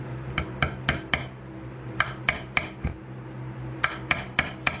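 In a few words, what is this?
side cutters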